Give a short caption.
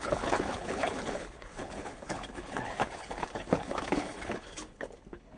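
Black plastic rubbish bags rustling and crinkling as gloved hands rummage through them, in irregular bursts, with scattered clicks and knocks of rubbish shifting inside.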